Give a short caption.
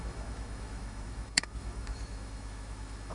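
Someone working at a computer.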